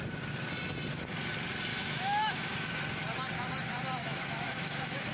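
Small motorcycle engine running steadily at cruising speed, with a brief call from a voice about halfway through.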